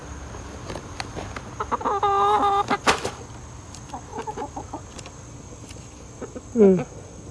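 Backyard chickens clucking: one call held for nearly a second about one and a half seconds in, then scattered quieter clucks and chirps, with a sharp click just after the call.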